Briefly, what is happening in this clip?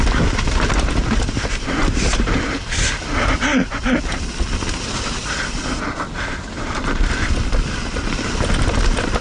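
Mountain bike riding down a dirt trail: a continuous rumble of tyres over the ground, with frequent clattering knocks as the bike rattles over bumps, and wind on the microphone.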